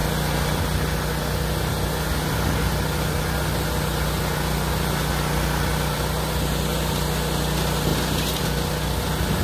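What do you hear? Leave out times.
Riding lawn mower engine running steadily at a constant speed while mowing, with no change in pitch.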